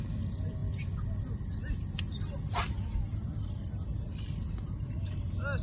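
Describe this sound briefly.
Wetland ambience: insects drone steadily at a high pitch, with scattered bird chirps over a low steady rumble.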